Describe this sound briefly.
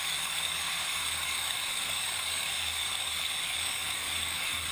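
Onboard sound of a car at speed on a racetrack: steady engine and wind noise.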